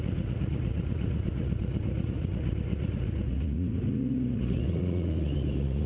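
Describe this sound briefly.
Suzuki GS850's air-cooled inline-four engine running low and steady, at idle while the bike waits in traffic.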